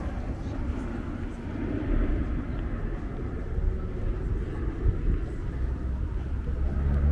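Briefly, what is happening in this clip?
Outdoor ambience on a riverside footpath: a steady low rumble of distant engines.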